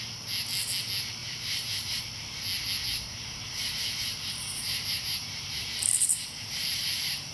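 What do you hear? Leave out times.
A chorus of katydids calling, many overlapping rasping calls repeating in a steady rhythm. A few louder, higher-pitched calls stand out now and then.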